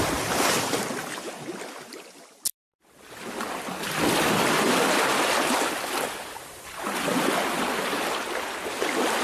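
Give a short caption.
Ocean surf.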